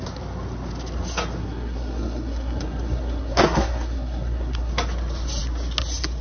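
Footsteps and small knocks on a wooden floor over a steady low rumble, with one louder thump about three and a half seconds in.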